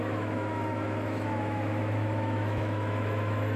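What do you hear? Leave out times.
Heavy diesel construction machinery running steadily: a tracked piling rig drilling a continuous flight auger pile, with a backhoe loader working beside it. A loud, even low drone with a few higher whines that waver in pitch.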